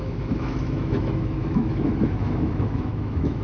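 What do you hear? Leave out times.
Heavy diesel machinery running steadily at a dirt pit: a ten-wheel dump truck and a hydraulic excavator. It makes a low rumble with a steady hum, broken by a few short knocks.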